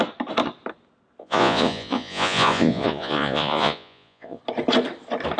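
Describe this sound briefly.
Irregular knocks, scrapes and clicks of hands working on an empty plastic diesel tank: the tank being turned and handled, a wire pulled through it, and the pickup fitting's nut tightened with a spanner.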